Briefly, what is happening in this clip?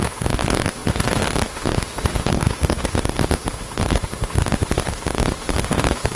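Bicycle rattling and its tyres rolling over a rough, uneven path.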